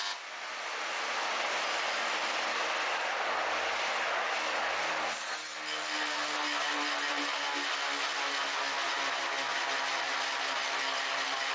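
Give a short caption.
Electric motors of an experimental spinning-wheel rig running, giving a loud, continuous mechanical whirr.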